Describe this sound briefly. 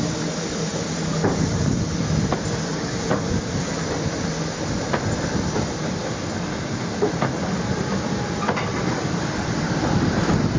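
Short goods train rolling slowly behind a steam tank locomotive: a low rumble with many irregular clanks and knocks from the wagons.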